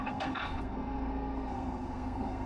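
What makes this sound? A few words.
metal clanking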